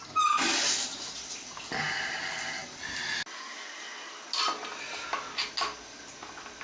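Cloth rubbing and scrubbing on the porcelain base of a toilet in two stretches, then several separate sharp plastic clicks and taps as the toilet seat's bolt hardware is fitted.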